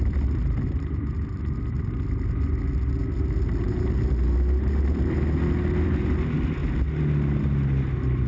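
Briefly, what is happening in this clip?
Motorcycle engine running hard, its pitch rising and falling over and over with throttle and gear changes, over a heavy low rumble of wind on the onboard microphone.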